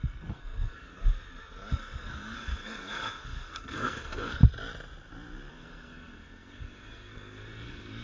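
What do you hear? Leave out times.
Dirt-bike engine running and revving on a rough bush trail, with sharp knocks as the bike bumps over the ground.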